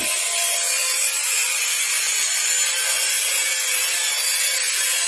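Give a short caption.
Angle grinder with an abrasive cut-off disc cutting through thin sheet steel: a steady grinding hiss over a constant motor whine.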